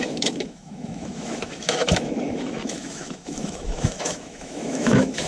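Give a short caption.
Handling noise of a wire foot snare being set: dry leaves and soil rustling, and the steel wire cable and trap parts clinking and knocking, with a few louder knocks among scattered small clicks.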